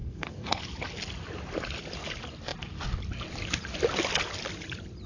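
Light lapping of lake water at a sandy shore, with scattered rustles and soft knocks from handling close to the microphone.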